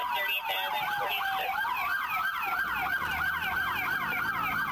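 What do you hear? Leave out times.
Police car sirens, one wailing slowly up and down while another yelps in rapid sweeps at the same time.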